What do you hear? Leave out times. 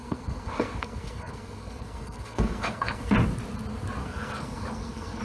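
A swarm of honeybees buzzing steadily all around, with single bees gliding up and down in pitch as they fly close.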